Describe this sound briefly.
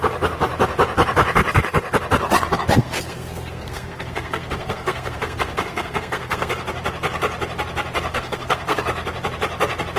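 Chocolate Labrador retriever panting loud and fast, tired from hard exercise.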